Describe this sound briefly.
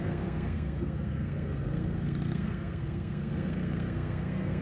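ATV engine running steadily under load.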